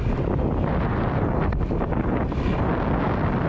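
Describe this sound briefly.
Motorcycle engine running steadily while riding, with road and wind noise over the camera microphone.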